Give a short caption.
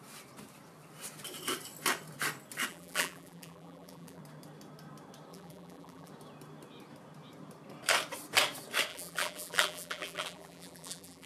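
Runs of rapid sharp clicks and crackles from a pepper grinder seasoning a raw chicken breast.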